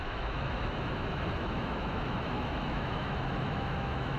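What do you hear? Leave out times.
Steady loud rushing of water and air as an inflatable tube slides down the inside of an enclosed water-slide tube.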